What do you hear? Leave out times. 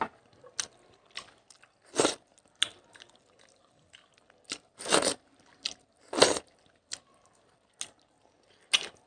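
Close-miked mouth sounds of people eating rice and fish curry with their hands: irregular wet chewing smacks and crunches, with pauses between them.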